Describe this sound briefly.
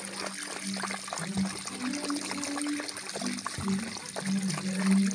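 A jet of water from a hose splashing into a shallow plastic dish as several dogs lap from it, a steady wet hiss dotted with many quick small splashes and laps. A low hum comes and goes underneath.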